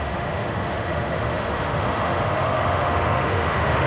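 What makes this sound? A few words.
jet airliner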